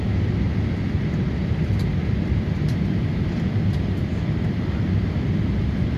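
Steady engine and airflow noise inside the cabin of a Boeing 787-8 Dreamliner in flight, a deep, even rumble with no change in pitch.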